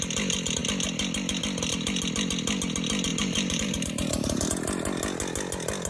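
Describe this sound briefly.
Husqvarna 545RX two-stroke brushcutter engine idling with a rapid, even pulsing.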